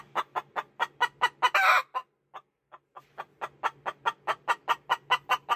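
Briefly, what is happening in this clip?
Domestic hens in nest boxes.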